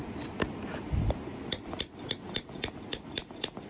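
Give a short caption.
Sharp clicking taps of knapping on the edge of a large flint biface during edge finishing, in three runs of quick strikes.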